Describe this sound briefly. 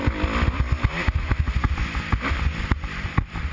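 Motocross bike engine revving up and falling back again and again as it is ridden hard over a dirt track, heard from a helmet camera, with a heavy low rumble and sharp knocks here and there.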